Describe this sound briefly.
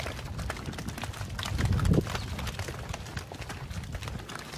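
Hooves of Red Angus steers walking and trotting through a muddy pen: an irregular patter of clicks and thuds.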